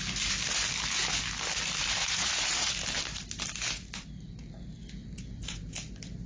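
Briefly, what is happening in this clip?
Clear plastic packaging crinkling as strips of small sealed bags of diamond painting drills are handled and turned over.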